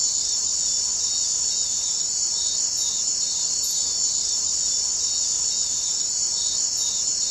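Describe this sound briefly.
Steady, high-pitched insect chorus, a cricket-like trilling at an even level throughout, with a faint regular pulse.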